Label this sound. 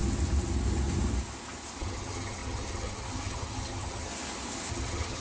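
shower spray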